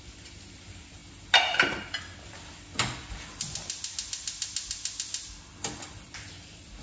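Frying pan jostled on the gas hob's grate: two clanks, then a quick, even run of about seven light clicks a second for some two seconds, and another knock near the end. Underneath, a faint steady sizzle of a potato galette frying in olive oil.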